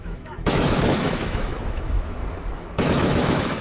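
Machine gun firing two short bursts, the first about a second in and the second about three seconds in, each a rapid string of shots trailing off in echo.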